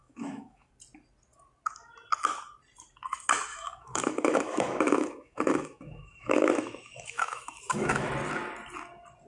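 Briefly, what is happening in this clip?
Ice cube sticks bitten and chewed: a run of short, sharp crunches as the ice breaks between the teeth, coming in clusters with brief pauses.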